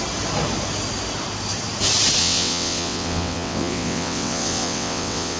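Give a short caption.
Yawei PET preform injection moulding machines running.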